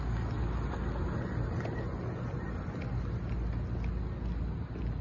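Wind buffeting a phone's microphone outdoors, a steady low rumble, with faint ticks about once a second.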